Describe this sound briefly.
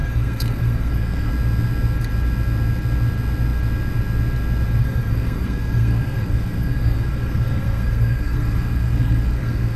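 Opened hard drive spinning its platter while the read/write head grazes over a scratch cut into the platter, a steady buzzing with a constant high whine above it. The drive cannot read the damaged platter and keeps retrying, with the head at risk of a crash.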